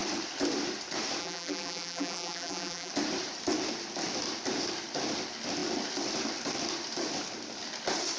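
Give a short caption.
Plastic spin mop bucket in use: first the mop head is worked in the water tray with knocks and splashing.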